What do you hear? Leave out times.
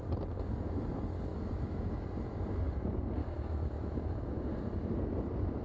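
Motorcycle engine running under way, its pitch climbing as it accelerates.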